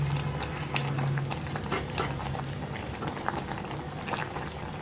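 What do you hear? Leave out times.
Jowar and ragi flour over rice water boiling in a stainless steel pot, a steady bubbling with many small irregular pops, while the back of a wooden churner (mathu) breaks up the cooked flour.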